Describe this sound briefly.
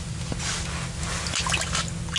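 Water splashing and dripping in an ice-fishing hole as a fish is pulled up through it by hand.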